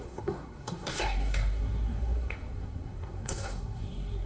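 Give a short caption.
Metal kitchenware being handled: a stand mixer's stainless steel bowl and metal cookware give a series of clinks and knocks.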